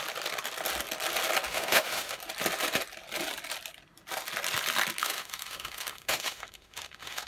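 Black tissue paper crinkling and rustling as it is folded back and pulled out of a cardboard gift box, in irregular bursts with short pauses, dying down near the end.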